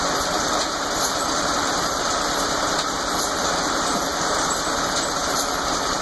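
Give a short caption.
Frick circular sawmill running, with steady mechanical noise and a squeal.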